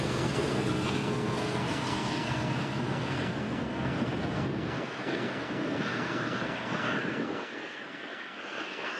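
A Union Pacific diesel locomotive passing as the rear distributed-power unit at the tail of a freight train. Its steady engine drone and rail noise fade away over the last few seconds as it moves off.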